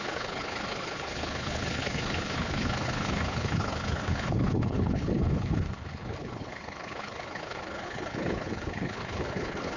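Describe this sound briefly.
1988 Isuzu Bighorn's 2.8-litre 4JB1-T four-cylinder direct-injection turbo-diesel idling steadily.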